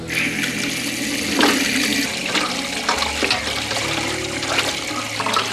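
Water running from a tap into a stainless-steel sink basin, starting about half a second in, splashing as hands wash raw pork pieces under the stream.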